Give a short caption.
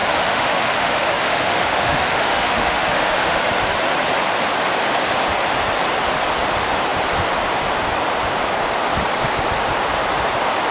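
Steady rushing of a white-water mountain river tumbling over a rocky bed below, with light wind buffeting on the microphone.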